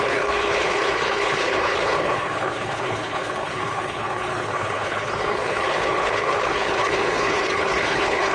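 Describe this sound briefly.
Volvo B12B coach's DH12E 12-litre straight-six diesel idling steadily while the bus stands parked.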